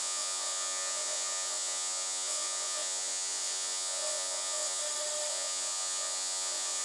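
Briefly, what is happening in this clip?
CNC router spindle running and cutting a wooden board: a steady high hiss, with a whine whose tones fade in and out as the bit moves through the wood.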